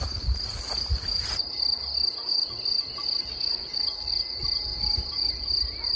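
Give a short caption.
Insects chirping in a steady, high, finely pulsing trill, with a few low rumbles underneath.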